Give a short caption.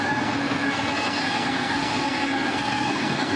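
Air horn of BNSF GE ES44DC diesel locomotives.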